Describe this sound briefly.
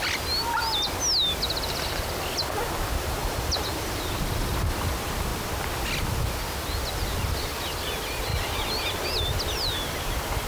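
Outdoor countryside ambience: scattered short bird chirps and calls.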